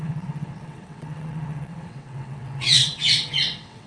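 Rose-ringed parakeet giving three quick, harsh screeches close together, about three seconds in, over a faint low hum.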